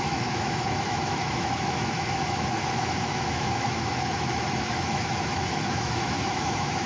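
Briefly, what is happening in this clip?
Used-oil stove burner running with its electric blower on.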